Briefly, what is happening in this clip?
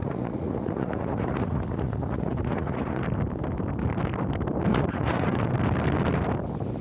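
Wind buffeting a phone's microphone in a continuous, fairly loud noise with frequent short gusts, over the wash of surf on the beach.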